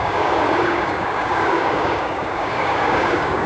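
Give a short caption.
Passenger train hauled by an EP1M electric locomotive passing close at speed.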